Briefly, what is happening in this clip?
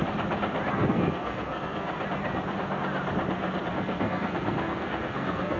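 1914 Rumely 20-60 tractor working under load pulling an eight-bottom plow: a steady, rapid exhaust beat over a continuous mechanical rumble.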